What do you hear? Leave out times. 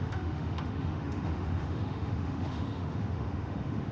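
Steady low rumble of street traffic and running engines.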